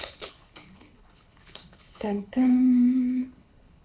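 Soft clicks and rustles of small packaging being handled by hand, then a woman's voice held on one steady note for just over a second, a hum or drawn-out vocal sound, which is the loudest thing heard.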